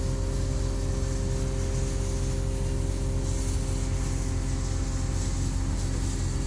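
Steady drone of an engine or machine running at constant speed, a low hum with a hiss above it.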